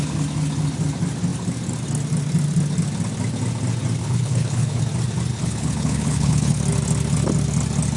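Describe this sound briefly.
Ford 351 Windsor V8 idling steadily as it warms up from a cold start at −7 °C, with the choke closed.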